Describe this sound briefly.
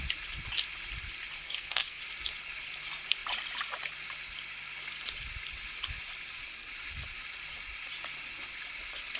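Giant otter chewing a fish.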